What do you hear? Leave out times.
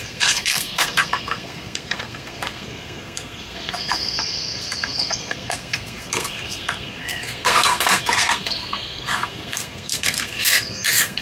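Hard plastic playset pieces being handled and pressed together: irregular clicks, taps and knocks of plastic parts, with a few longer stretches of rustling.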